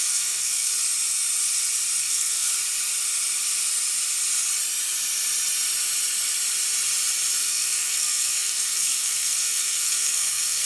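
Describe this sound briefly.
Harbor Freight air-powered brake fluid evacuator, run off an air compressor, hissing steadily while it draws brake fluid out of a truck's master cylinder reservoir.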